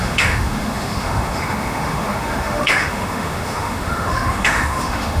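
Indian roller (Coracias benghalensis) giving three short, harsh, crow-like chack calls, about two seconds apart.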